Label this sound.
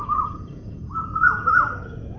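cockatoo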